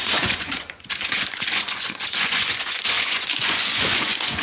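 Clear plastic bags crinkling as hands rummage through a cardboard box of bagged shoes, with a brief lull about half a second in.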